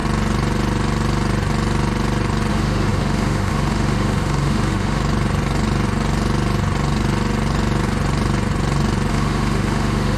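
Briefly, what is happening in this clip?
Cement mixer's small gasoline engine running steadily on almost full choke, a sign that the carburetor still has a fault.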